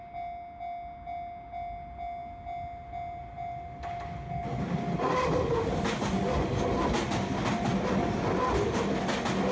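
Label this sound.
level crossing and train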